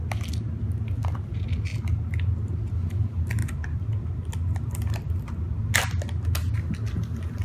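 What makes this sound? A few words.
foil wrapper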